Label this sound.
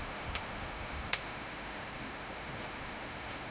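ambience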